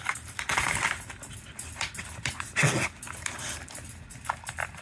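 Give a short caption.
A dog working a plastic treat-puzzle toy with its nose: irregular clacks and knocks of the plastic lids being pushed and shifted, with sniffing and snuffling between them.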